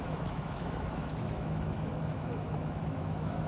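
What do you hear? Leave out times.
Street sound dominated by a large vehicle's engine idling, a steady low hum over a wash of hiss and street noise, with faint voices.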